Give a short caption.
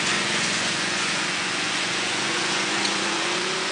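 A small engine running.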